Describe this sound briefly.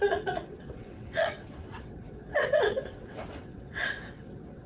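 Talking patient-simulator mannequin giving out recorded non-word vocal sounds through its speaker: breathy voice sounds in several short bursts with pauses between.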